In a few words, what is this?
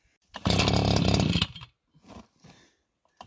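core drill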